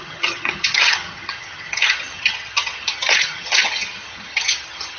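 Crinkly plastic snack pouch being handled: irregular sharp crackles and clicks, a dozen or so, in loose clusters.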